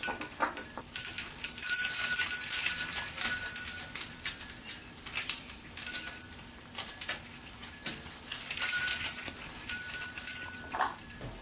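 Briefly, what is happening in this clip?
African grey parrot on a play gym full of hanging toys: two spells of rattling and clinking with a bright ringing.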